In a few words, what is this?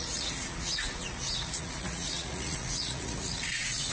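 birds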